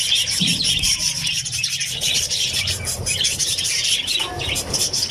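A colony of budgerigars chattering continuously: a dense, unbroken mix of rapid warbles and chirps from many birds.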